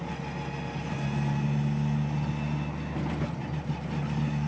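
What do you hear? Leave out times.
Classic Mini's engine driving along, with the high whine of its straight-cut drop gears over the engine note, the whine sliding up and down in pitch with road speed, heard from inside the cabin.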